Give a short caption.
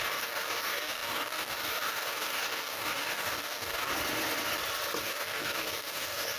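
Gongura leaves swished by hand in a steel bowl of water, with light splashes and clicks over a faint sizzle from the pan.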